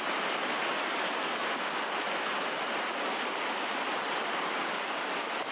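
Shallow mountain river rushing and foaming over rocks, heard from right above the water: a loud, steady rush.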